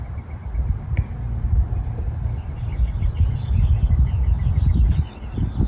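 Low, uneven rumble of wind and handling noise on a phone microphone outdoors, with faint bird chirping starting about halfway through.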